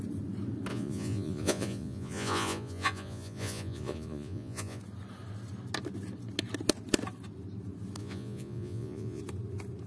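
Steady low hum of a small air-conditioner compressor wired to run as a vacuum pump, with scattered light clicks.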